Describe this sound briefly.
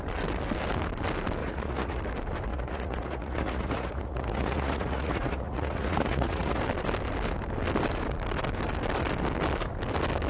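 Wind buffeting the microphone of a phone on a moving motorbike, a loud, steady rushing roar with the bike's engine and tyre noise underneath.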